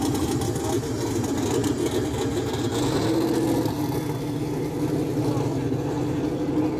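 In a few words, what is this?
truck engine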